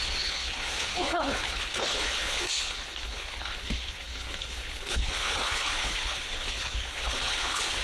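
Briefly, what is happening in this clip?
A bamboo stalk being chopped with a blade.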